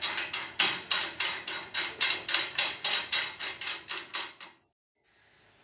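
Rapid, irregular metallic clicking, several clicks a second, as a nut is worked down onto a bolt on the aluminium mill frame. It cuts off suddenly near the end.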